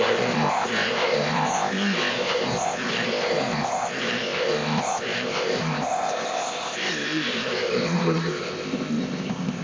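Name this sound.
motorcycle exhaust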